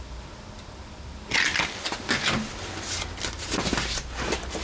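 Stiff paper card being handled and turned over: a run of irregular rustling and scraping that starts about one and a half seconds in, loudest just before two seconds in.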